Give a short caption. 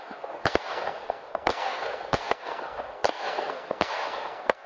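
Nico 'Tornado Fire' 50-shot firework battery firing.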